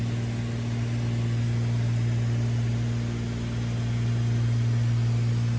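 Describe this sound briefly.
Propeller-driven single-engine light aircraft in cruise, heard inside the cabin.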